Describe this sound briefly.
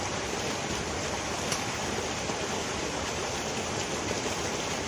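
Steady, even rushing of running water, like irrigation water flowing along a field channel.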